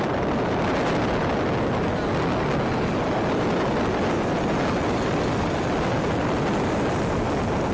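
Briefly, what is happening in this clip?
Wind rushing over the microphone of a phone carried on a moving motorcycle.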